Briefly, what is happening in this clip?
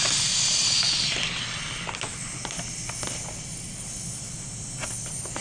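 Breath blown through a hollow pen barrel into a large Ziploc bag.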